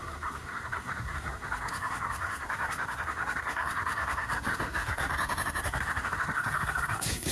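Wooden edge slicker rubbed rapidly back and forth along the edge of waxy dark-brown leather, burnishing it: a steady, fast rasping friction that builds slightly and stops abruptly just before the end.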